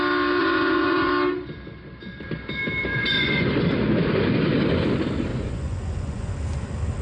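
A locomotive air horn sounds one held chord that cuts off about one and a half seconds in, followed by a train rumbling and clattering, which settles into a lower steady rumble near the end.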